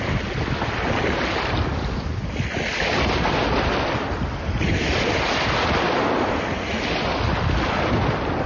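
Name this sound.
sea waves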